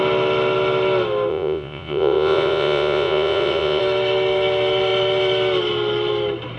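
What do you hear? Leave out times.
Chime train whistle sounding a chord of several notes in four blasts.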